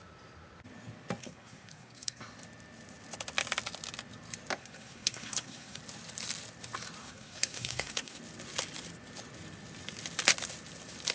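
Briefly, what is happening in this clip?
Plastic bubble wrap crinkling and rustling as it is pulled off a brass part by hand.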